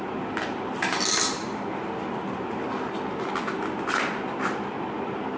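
Hands handling a laptop's power adapter, its cable and small packaging pieces on a tiled floor: a click about half a second in, a short rustle just after, then two sharper clicks later, the second of them the loudest sound. Underneath is a steady background hum.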